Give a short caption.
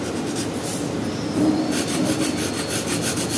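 Coloured pencil shading on paper.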